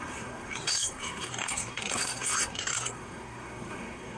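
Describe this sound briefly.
Hand tools and small metal parts clinking and rattling against each other in a run of sharp, irregular clicks, as the motorcycle's carburetor is being loosened for removal.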